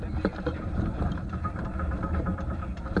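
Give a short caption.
1989 Ford Bronco running as it drives a rough dirt track, a steady low engine drone heard from inside the cab.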